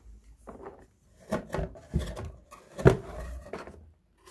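Handling noise in an open cardboard box: a plastic power adapter and its cord being put down among plastic lamp parts, with rubbing and rustling and several sharp knocks, the loudest about three seconds in.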